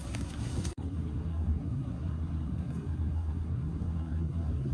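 Steady low road and engine rumble inside a moving car's cabin. A brief brighter noise in the first second cuts off abruptly about a second in.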